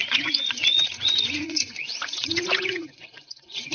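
Small birds chirping with quick high twitters, while a dove coos over and over, a low rising-and-falling coo about once a second.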